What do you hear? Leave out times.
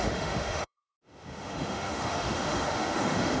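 Sea surf breaking on a sandy beach and rocks, a steady roar that swells and falls with each wave, with wind buffeting the microphone.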